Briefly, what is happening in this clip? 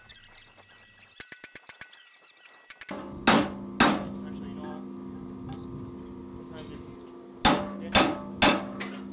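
Hand hammer striking a steel hammer-eye drift to drive it through a red-hot 1045 steel billet.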